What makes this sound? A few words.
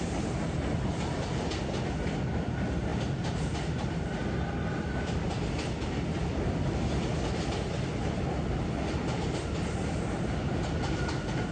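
subway train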